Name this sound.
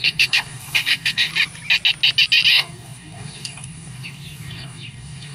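francolin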